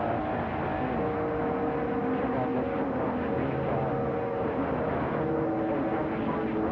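Radio transceiver receiving a weak, fading skip signal: a steady hiss of band static with several long whistling heterodyne tones that shift in pitch, and no clear voice coming through.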